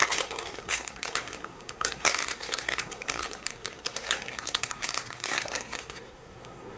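Plastic candy wrapper being crinkled and torn open by hand, a dense run of sharp crackles that stops about six seconds in.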